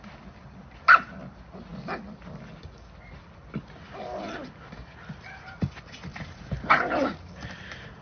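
Small dogs barking and yipping at intervals while playing with a ball. The loudest is a sharp bark about half a second in, with another cluster of barks about six and a half seconds in.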